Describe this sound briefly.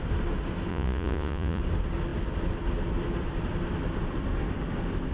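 Kubota DC-105X rice combine harvester's diesel engine and machinery running steadily at work.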